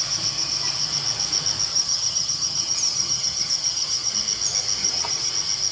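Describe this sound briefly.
Insects trilling in the forest: a steady, high-pitched, fast-pulsing drone that carries on without a break.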